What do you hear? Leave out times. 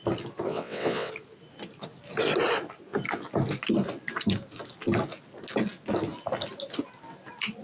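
A person eating rice mixed with dal by hand from a steel plate: wet mixing sounds, chewing and mouth smacks as irregular clicks, with a few longer stretches of denser noise.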